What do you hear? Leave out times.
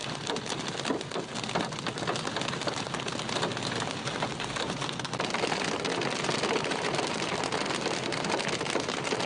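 Hail and heavy rain pelting the pavement, a dense, steady patter of small impacts.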